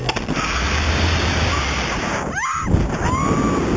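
Wind rushing hard over the microphone as a slingshot ride's capsule is launched, starting suddenly. A rider's short rising scream cuts through it about two and a half seconds in, followed by a held yell.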